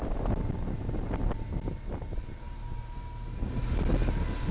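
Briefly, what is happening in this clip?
Motorcycle riding at low speed, heard from a camera on the bike: engine and road rumble with wind buffeting the microphone.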